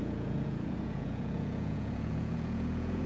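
BMW R1250 motorcycle's boxer-twin engine running at low town speed, its note rising a little about halfway through as the bike pulls away along the street.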